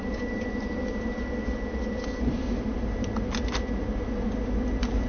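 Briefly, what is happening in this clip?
Steady running rumble of a passenger train heard from inside the coach, with a faint steady high whine.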